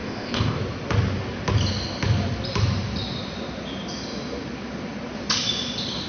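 A basketball being dribbled on a gym floor, bouncing about twice a second, with short high sneaker squeaks on the court. A louder burst of noise comes in about five seconds in.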